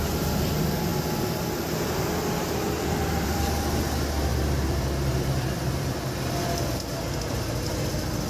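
Bus engine and road noise heard from inside the passenger cabin: a steady low rumble under a continuous broad rush of wind and road noise through the open windows.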